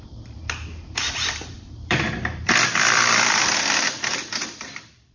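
A few sharp metallic clicks, then a power tool runs in one loud burst of about two seconds and stops suddenly, used to take the wheels off a car.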